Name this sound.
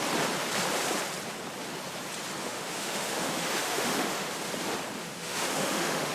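ocean waves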